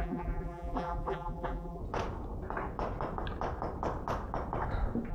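Chalk writing on a chalkboard: a quick, irregular series of faint taps and clicks as letters are written.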